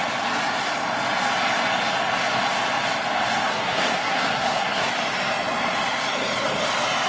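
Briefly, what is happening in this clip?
MAP gas torch (TS-8000) burning at full flame: a steady, loud rushing roar as it heats an aluminum boat propeller blade for brazing.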